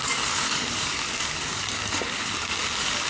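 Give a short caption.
Chopped mixed vegetables (cauliflower, green beans, carrot, potato) hitting hot oil in an aluminium kadai: a sudden loud sizzle that settles into steady frying. A metal spatula scrapes and clicks against the pan as they are stirred.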